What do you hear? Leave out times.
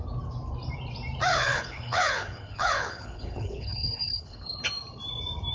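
Crows cawing.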